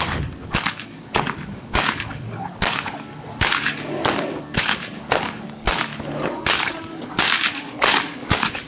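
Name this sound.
whip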